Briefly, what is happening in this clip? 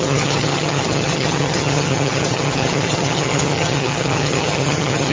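Steady low hum and hiss of a lit stove under a pot of fish simmering gently in vinegar and water over medium heat.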